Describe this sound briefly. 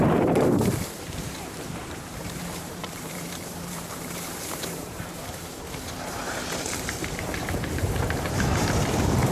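Wind rushing over the microphone together with skis scraping and running over packed snow on a downhill run.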